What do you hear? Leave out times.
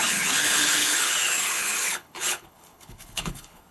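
Ryobi cordless drill-driver running in repeated short bursts, its motor whining up to speed and winding down each time, as it backs screws out of an OSB panel.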